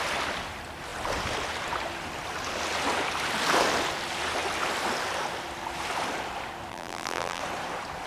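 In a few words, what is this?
waves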